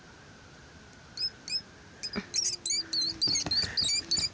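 A rat squeaking, high and sharp, as it is disturbed among cloth: two squeaks a little over a second in, then from about halfway a fast run of squeaks, about five a second.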